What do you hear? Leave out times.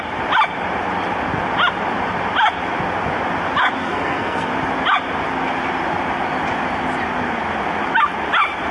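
Bearded collie puppy barking in short, high-pitched yips, about a dozen of them, some in quick pairs or a quick run of three.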